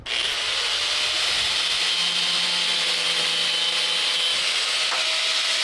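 Handheld power grinder spinning up and cutting through steel wire-rope cable: a steady high motor whine with a grinding hiss. There is a short sharp crack about five seconds in, and the motor starts to wind down at the very end.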